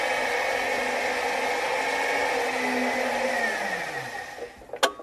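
A steady whirring, motor-like noise with a low hum that drops in pitch and fades as it winds down, followed by one sharp click near the end.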